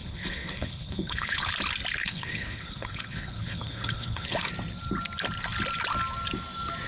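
Water sloshing and splashing in a shallow river pool as a stone is swished and scrubbed by hand underwater to wash the mud off it. The splashing comes in irregular bursts, busiest about one and a half seconds in.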